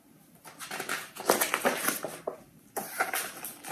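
Paper rustling and crinkling as the pages of a large picture book are handled and turned.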